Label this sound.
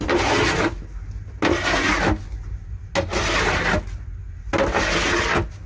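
snow shovel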